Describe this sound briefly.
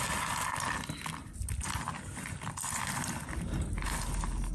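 Shelled walnut pieces rustling and clicking against each other and the enamel bowl in short, uneven bursts as hands sift through them, picking out bits of shell.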